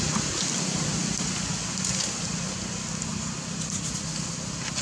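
Steady low outdoor rumble with a few faint crackles and ticks scattered through it.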